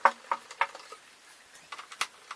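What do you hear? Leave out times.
Screwdriver driving screws into a hard plastic cover inside a refrigerator: irregular light clicks and small plastic rattles.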